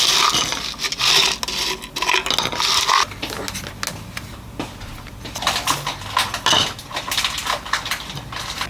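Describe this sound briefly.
Kitchen handling sounds: a spoon scraping and clinking as thick Greek yogurt is scooped from a plastic tub into a wooden bowl, with plastic packaging rustling.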